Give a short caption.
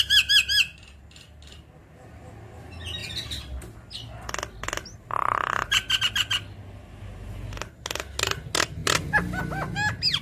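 Javan myna singing a varied run of harsh squawks, fast clicking rattles and short whistled glides, in bursts separated by brief pauses.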